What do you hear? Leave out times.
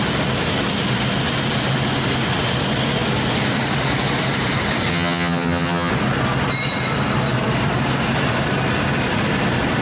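Steady mechanical running noise of a robotic palletizing cell: robot arms and roller conveyors at work.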